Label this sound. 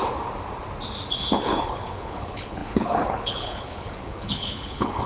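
tennis ball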